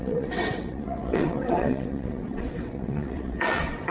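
Light clatter of kitchen utensils and dishes around a mixing bowl, with one sharp knock near the end.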